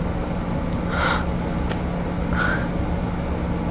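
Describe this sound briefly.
Steady room tone.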